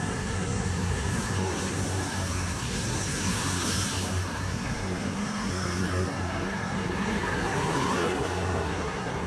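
Class 222 Meridian diesel-electric train running at the platform: a steady low engine hum, with faint high whines, one sliding down in pitch at the start.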